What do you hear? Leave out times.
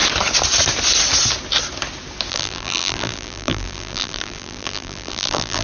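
Hands handling and turning over a DVD box set: faint rustling with scattered light clicks and taps.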